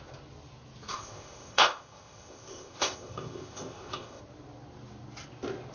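A few sharp clicks and knocks of hard kitchenware being handled, the loudest about one and a half seconds in and another a second later, over a steady low hum.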